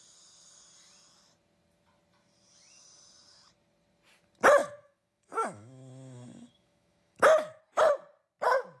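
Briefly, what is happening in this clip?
Dachshund barking in single sharp barks, seven in all.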